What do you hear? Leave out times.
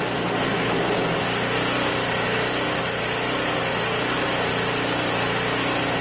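Tecumseh HSSK40 4 hp Snow King four-stroke engine on a Troy-Bilt snowblower, running steadily while under a snow-clearing load test after its carburetor rebuild.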